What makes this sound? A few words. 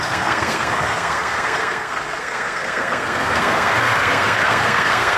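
model train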